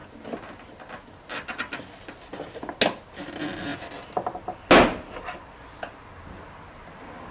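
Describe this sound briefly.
Plastic clips and press studs being levered out of a Suzuki Jimny's plastic wheel-arch flare with a trim tool: scattered clicks and scraping of plastic on plastic.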